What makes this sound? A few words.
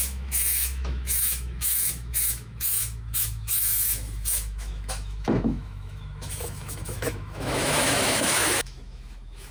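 aerosol spray can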